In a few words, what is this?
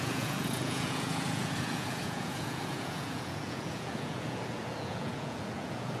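engine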